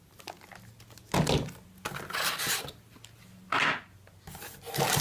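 Plastic packaging crinkling and rustling as it is handled, with a knock about one and a half seconds in and a sharper, louder knock near four seconds in.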